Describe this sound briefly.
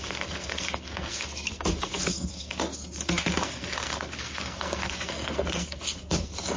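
Reformed gym chalk hearts and chunks crushed by hand over a heap of chalk powder: a long run of irregular crunches and snaps with crumbling between them.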